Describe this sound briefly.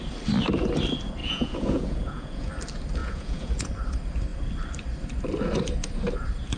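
Scattered light clicks and knocks of wiring and plastic connectors being handled in a car's opened centre console.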